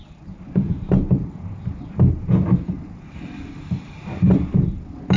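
Metal clinks and knocks as a section of a Cessna hydraulic valve is screwed onto the valve body and a wrench is put on it. About seven sharp strikes, scattered over a few seconds.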